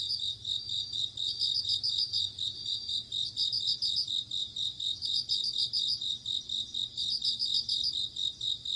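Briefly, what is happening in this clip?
Crickets chirping in a continuous high-pitched chorus.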